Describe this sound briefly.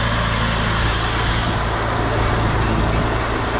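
Small Honda gasoline engine on a horse-drawn forecart running steadily at constant speed, driving a rotary hay tedder as it tosses the hay. The hum holds one pitch throughout, with a few abrupt shifts in tone.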